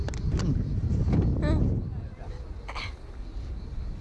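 Brief voice sounds from people nearby over a low outdoor rumble, with a few sharp clicks early on and a short cough-like burst about three seconds in.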